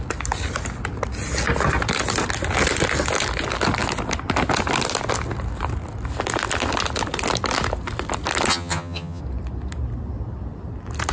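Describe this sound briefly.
Clear plastic bag crinkling and crackling as it is handled, in irregular clusters of sharp rustles with short quiet gaps.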